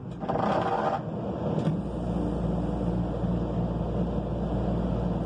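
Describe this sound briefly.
1991 Fedders 18,000 BTU air conditioner starting up after a year unused.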